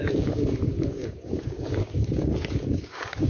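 Footsteps on brick paving as the person filming walks along, with indistinct voices in the background.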